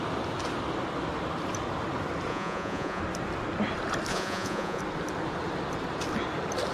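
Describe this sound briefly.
Steady rush of a river's current running over riffles and rocks, with a few brief clicks scattered through it.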